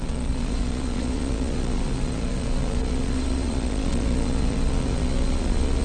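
Steady electrical hum with an even hiss, the background noise of the recording, with nothing else happening.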